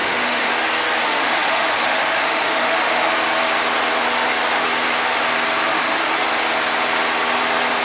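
Steady drone of a Cessna's piston engine and propeller with rushing wind, heard inside the cabin in flight. The engine's several steady tones sit over an even hiss and hold constant throughout.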